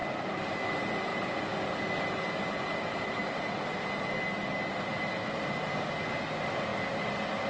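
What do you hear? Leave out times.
Case IH 9240 Axial-Flow combine harvesting corn with its 16-row corn head: the 550 hp engine and threshing machinery run steadily under load, with a steady high whine over the noise.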